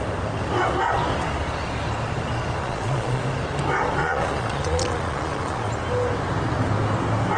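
A dog barking in three brief bouts of short barks, the first two doubled, over a steady low rumble of wind on the microphone.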